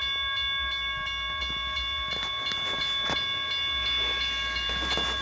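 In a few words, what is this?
crossing bell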